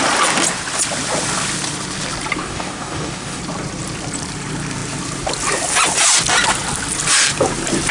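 Water splashing and trickling as a hooked coalfish is brought up to the boat, with sharp splashes at the start and again about five and a half to seven and a half seconds in, over a steady low hum.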